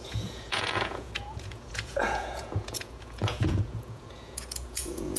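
Handling noise from a drill bit being fitted into a hand-held drill chuck: small scattered metal clicks, a brief scraping rustle about a second in, and a sharp knock about three and a half seconds in.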